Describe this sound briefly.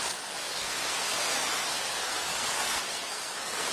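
Heavy rain falling, a steady hiss.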